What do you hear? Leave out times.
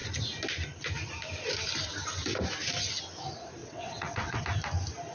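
Light clicks and taps.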